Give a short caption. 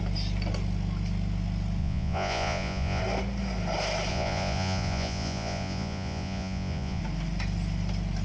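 Diesel engine of a JCB 8050 mini excavator running steadily under hydraulic load.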